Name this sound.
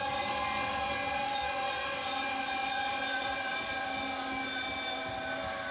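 train wheels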